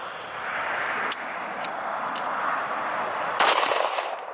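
Zastava CZ999 Compact 9mm pistol fired once about three and a half seconds in, a single sharp report with a short ringing tail, after a sharp click near the start and a few lighter clicks. The pistol is clogged with rock dust, so its slide does not close fully after the shot. Insects buzz steadily throughout.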